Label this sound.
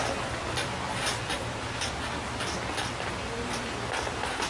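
puppy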